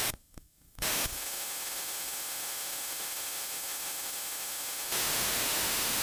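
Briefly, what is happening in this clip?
Steady radio static hiss from an HDSDR software-defined radio's wideband FM demodulator while it is tuned across the FM broadcast band. No station audio comes through, only noise: the receiver fault at issue. The hiss dips several times.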